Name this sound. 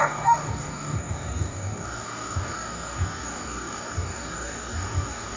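background ambience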